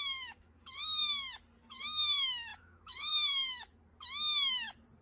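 Young kitten meowing repeatedly, high-pitched cries about one a second, each sliding down in pitch.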